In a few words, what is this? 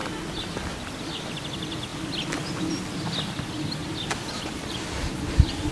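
rooster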